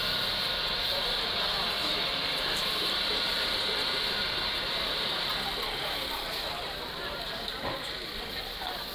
介壽獅子市場, Nangan Township - In the market
In the market, Traffic Sound
連江縣, 福建省 (Fujian), Mainland - Taiwan Border, October 2014